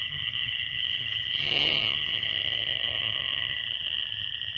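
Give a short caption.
A steady, shrill chorus of night insects, with a softer pulsing call repeating underneath.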